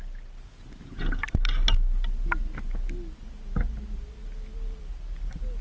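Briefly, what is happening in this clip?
Water sloshing and gurgling around an action camera's waterproof housing as it dips at and below the surface, with a constant deep rumble and repeated sharp knocks and clunks against the housing.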